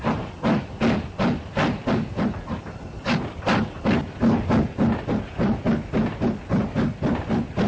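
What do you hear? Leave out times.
Steam locomotive hauling a freight train.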